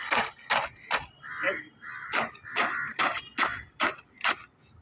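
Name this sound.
hoe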